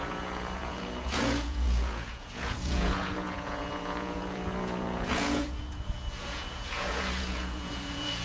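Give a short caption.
Goosky RS7 electric RC helicopter in flight: a steady motor and gear whine under the swish of the main rotor blades.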